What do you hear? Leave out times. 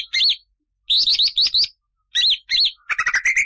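Female green leafbird (cucak hijau) calling: rapid chattering runs of short chirps and harsher notes.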